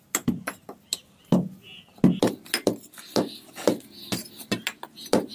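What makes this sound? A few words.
hand rammer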